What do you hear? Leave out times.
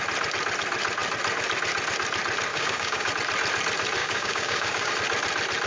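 Old Kubota single-cylinder diesel engine on a two-wheel hand tractor running under load as its cage wheels level a flooded rice paddy, with a fast, even firing beat. It grows steadily louder as the tractor comes closer.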